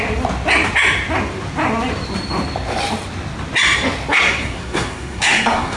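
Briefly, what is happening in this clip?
Lhasa apso puppy barking in short, high-pitched yaps, coming in irregular clusters of a few at a time.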